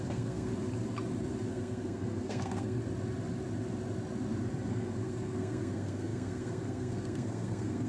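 Diced zucchini, tomato and onion frying in a nonstick pan: a steady sizzle with a low hum under it and a few light knocks of a wooden spoon.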